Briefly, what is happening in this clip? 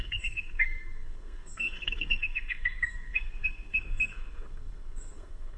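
Bald eagle calling.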